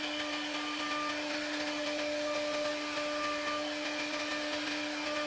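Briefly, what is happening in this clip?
CNC router spindle carving a wooden door panel: a steady, even motor whine with overtones, over the hiss of the bit cutting the wood.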